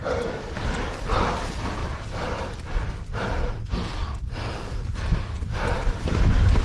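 Rhythmic rustling of clothing and gear with heavy breathing close to the microphone as a soldier shifts and moves in a trench, then a short burst of rapid gunfire cracks near the end.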